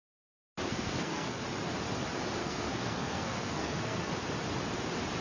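About a second of silence, then a steady, even rushing hiss that starts abruptly and holds without change.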